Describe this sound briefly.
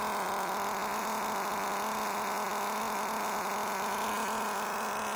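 The small nitro glow engine of an LRP Shark 1/18 RC car running steadily at idle during break-in on its first tank of fuel.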